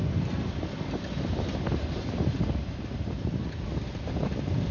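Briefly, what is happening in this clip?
Heavy wind buffeting the microphone of a motorcycle moving at road speed, over a low engine and road rumble.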